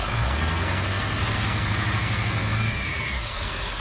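A vehicle engine running loud, with a deep low drone that swells about half a second in and drops back near three seconds. The whole sound fades out at the end.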